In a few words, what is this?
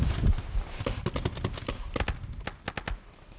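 paintball marker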